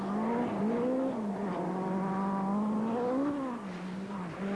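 Peugeot 205 T16 Group B rally car's turbocharged four-cylinder engine running at high revs, its note rising and falling as the throttle is worked, with a brief dip near the end.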